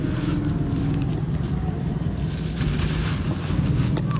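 Dry, crumbly dirt clumps crushed and broken apart by hand, with a dry crunching and grit trickling down in small ticks and rustles. A steady low hum runs underneath.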